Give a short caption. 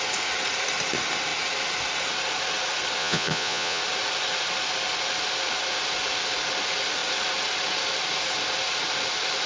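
Steady background hiss with a faint hum, broken by a few light clicks and knocks of small parts and tools being handled on a workbench.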